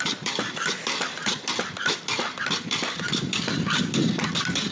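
Pogo sticks bouncing on an asphalt street: a fast, uneven run of metallic clinks and taps with each bounce.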